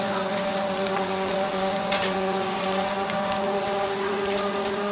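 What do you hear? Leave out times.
Chunks of beef shank sizzling as they sear on a grill grate over charcoal, with scattered sharp crackles and pops. A steady low hum runs underneath.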